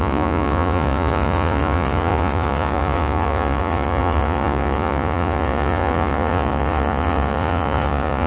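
A large tractor's diesel engine running steadily under load as its wheels roll over the wholecrop silage clamp, compacting it.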